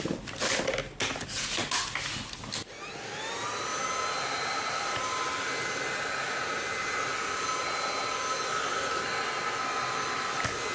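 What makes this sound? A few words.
vacuum cleaner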